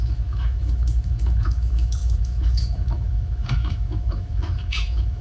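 A person chewing and eating roast meat off the bone by hand, with many small irregular wet clicks and smacks of mouth and fingers, over a steady low hum.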